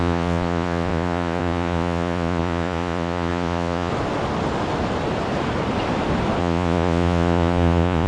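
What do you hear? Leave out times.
Ocean surf breaking and washing up the sand at the water's edge: a continuous rushing hiss that swells each time a wave comes in, several times.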